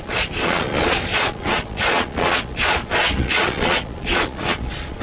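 Paintbrush working oil paint in short, even rubbing strokes, about three a second, faint.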